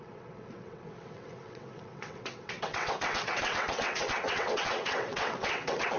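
A small audience clapping. The applause starts about two seconds in, with the separate hand claps plainly distinct, and goes on to the end.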